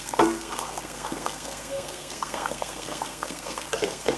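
Wooden spoon stirring thin meat gravy in a steel pot, the liquid sloshing and splashing. The spoon knocks sharply against the pot about half a second in, with a few lighter knocks near the end.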